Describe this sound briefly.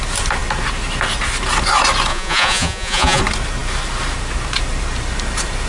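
Glossy pages of an album photobook being turned and handled: scattered soft paper swishes and rustles, with the odd light tap.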